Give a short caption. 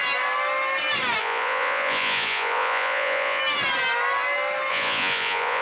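A few light knocks.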